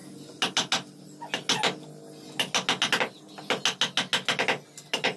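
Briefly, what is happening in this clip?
Wooden mallet striking a wood chisel's handle, cutting into a curved wooden chair piece.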